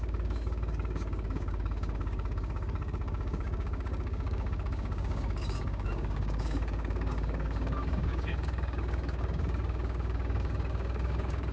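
Crawler tractor's engine running steadily under load as it drives along a vineyard row, heard close up from the driver's seat.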